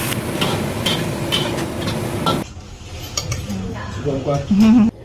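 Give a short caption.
Food sizzling in a frying pan while it is stirred, with several sharp clicks and scrapes of the utensil against the pan.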